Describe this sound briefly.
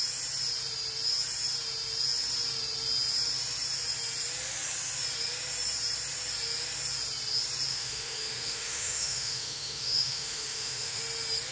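Small handheld disc sander with a yellow sanding pad running on a pine slab, a high continuous whine that starts abruptly.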